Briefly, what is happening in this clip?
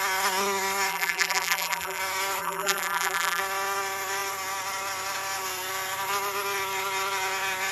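Fly buzzing from a cat game app, played through a smartphone speaker: one continuous buzz that wavers slightly in pitch.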